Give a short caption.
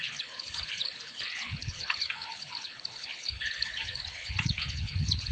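Outdoor pond-side ambience: birds chirping and twittering.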